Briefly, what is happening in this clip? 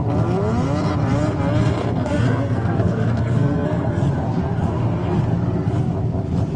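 Drift car's engine revving up and down over and over, its pitch sweeping up and down as the throttle is worked through the slide, with tyres squealing. A steady low drone runs underneath.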